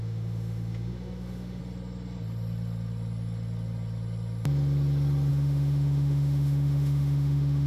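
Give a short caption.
Engine of a compact tracked crane running steadily as it lifts an old wooden utility pole, its speed stepping up and down several times as the hydraulics take load.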